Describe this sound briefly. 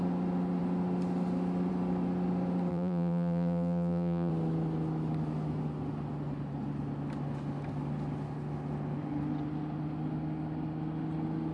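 Turbocharged Acura NSX's mid-mounted V6 engine running steadily at low speed, heard from inside the cabin.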